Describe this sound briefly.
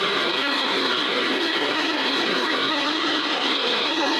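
Hoover Senior upright vacuum cleaner switched on and running through its tool hose, the nozzle sucking dust off a cloth vacuum bag.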